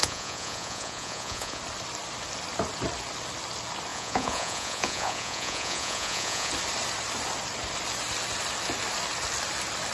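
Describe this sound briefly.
Thick pepper sauce with snails frying and sizzling in a pan, stirred with a spoon.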